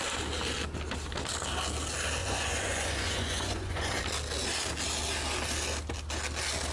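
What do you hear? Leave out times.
Brown masking paper crinkling and rustling in irregular crackles as it is handled, folded and pressed against the car body.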